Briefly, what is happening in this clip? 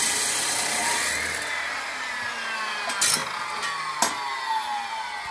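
Redstone metal cut-off chop saw cutting through square steel tubing: a loud, steady hiss of the disc in the metal with a whine that slides down in pitch.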